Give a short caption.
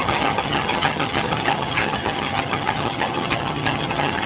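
A utensil stirring brownie batter in a bowl: rapid, continuous clattering and scraping against the bowl.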